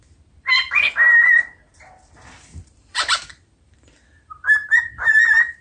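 Cockatiel whistling in short phrases: a run of clear notes about a second in and another near the end, with a brief harsh call between them.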